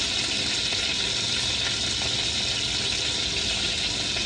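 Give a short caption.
Chicken sizzling steadily in an enameled cast iron Dutch oven, an even hiss with no break.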